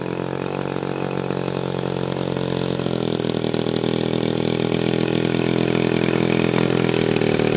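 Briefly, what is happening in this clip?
Gasoline engine of a 42% scale Solution XX RC biplane idling as the plane taxis in after landing. It grows steadily louder as the plane comes closer, with small shifts in engine speed at a few points.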